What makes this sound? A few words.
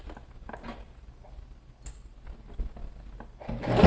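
sewing machine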